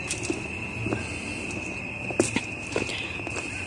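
Footsteps over flagstones and dirt: a few soft scuffs and ticks, over a steady high-pitched tone.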